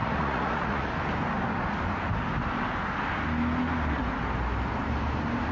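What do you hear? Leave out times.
Heavy rain falling, a steady rushing hiss that slowly grows louder.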